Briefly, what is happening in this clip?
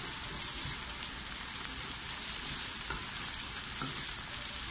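Sliced onions and garlic sizzling steadily in olive oil in a frying pan, stirred with a silicone spatula that knocks against the pan a few times.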